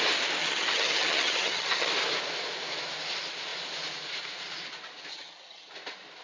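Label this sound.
electric train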